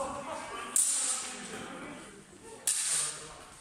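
Steel practice longswords clashing twice, about two seconds apart, each strike ringing briefly before it fades in the hall.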